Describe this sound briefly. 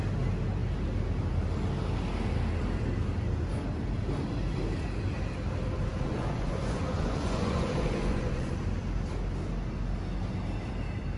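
Intermodal freight train's container cars passing at speed close by: a steady, loud rumble of steel wheels rolling on the rails.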